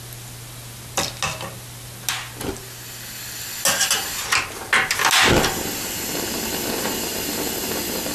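A few soft clinks of a metal ladle against a steel pot. Then a tabletop cassette-gas grill is lit: several sharp clicks from its ignition knob and a thump as the gas catches about halfway through, followed by the burner's steady hiss.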